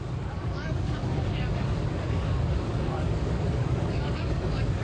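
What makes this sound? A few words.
vehicle engine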